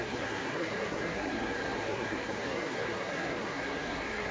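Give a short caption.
Steady whir of the small electric blower fans that keep inflatable Halloween decorations up, with a faint steady hum mixed in.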